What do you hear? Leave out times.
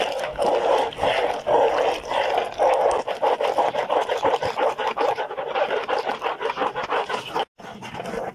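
Metal spoon stirring hot milk and custard mix in an aluminium pot, scraping the bottom and sides in quick repeated strokes.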